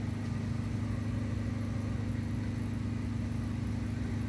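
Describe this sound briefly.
Screeding machinery running steadily: a screed robot and a power float working a sand-cement screed, giving an even motor hum.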